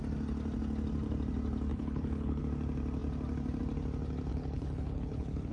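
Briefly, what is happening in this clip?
Inboard engine of a motorised wooden abra ferry running steadily under way, an even low drone with no change in pace.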